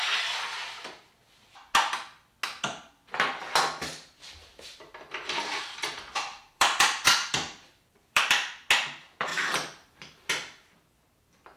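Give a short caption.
Quick clamps being fitted and tightened to lock a Festool guide rail onto a plywood panel on a work table.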